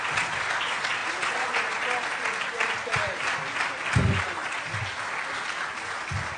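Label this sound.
applause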